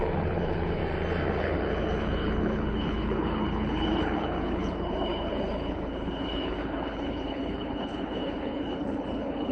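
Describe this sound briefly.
Police helicopter flying overhead.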